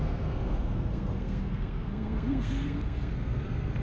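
City street noise with passing road traffic, a steady dense rumble. A short pitched tone that rises and falls is heard a little past halfway.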